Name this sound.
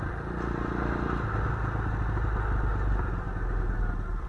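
pit bike engine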